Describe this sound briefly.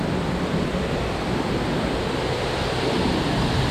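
Waterfall and creek water rushing as a steady, even noise.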